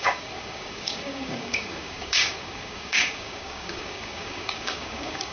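A series of short, sharp clicks and snaps, with two much louder ones near the middle, less than a second apart.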